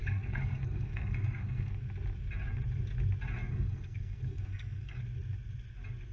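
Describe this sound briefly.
A 4x4 engine running at low speed while the vehicle rolls over a rough, rutted track, with a steady low rumble and the rattle and knock of the body and tyres over stones.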